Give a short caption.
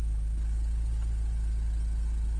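Porsche Cayman S 987.2 3.4-litre direct-injection flat-six idling steadily after a cold start, with its switchable sports exhaust valves open, heard from inside the cabin.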